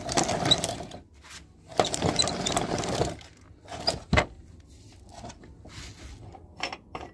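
Hand-cranked meat grinder turned by its flywheel, its auger grinding up a doll in two loud bursts of about a second each, followed by a few sharp clicks and knocks.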